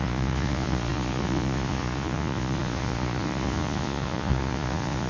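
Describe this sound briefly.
Electric streetcar standing close by, a steady low hum from its equipment over a wash of street traffic noise.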